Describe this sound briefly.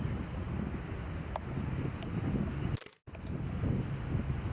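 Wind buffeting the camera microphone.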